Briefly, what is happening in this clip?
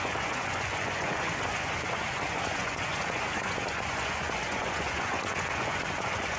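Steady, heavy rain falling on leaves.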